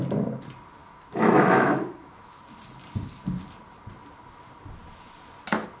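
Handling noises at a kitchen counter: a sharp knock, then a short rustle about one and a half seconds in, a couple of soft taps, and a click near the end.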